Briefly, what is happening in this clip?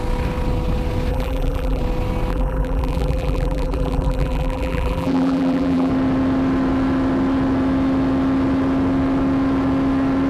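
Sport motorcycle engines held at high revs under full throttle at top speed, with heavy wind rush. The Kawasaki Z900's inline four is heard first and last.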